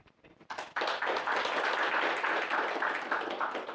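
An audience clapping as a talk ends. The applause starts about a second in as dense, many-handed clapping and dies away near the end.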